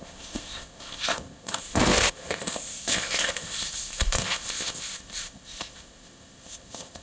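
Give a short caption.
Toy packaging being handled and opened: a paper leaflet and a clear plastic blister pack rustling, crinkling and tearing.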